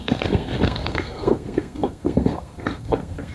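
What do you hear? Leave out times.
A person biting and chewing pizza crust close to a clip-on microphone: a steady run of small, irregular crunches and mouth sounds.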